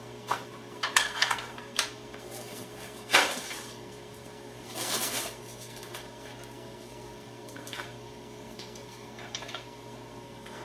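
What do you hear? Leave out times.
Irregular clicks, knocks and scrapes of metal parts handled against a motorcycle's rear fender as a backrest upright and carriage bolts are fitted.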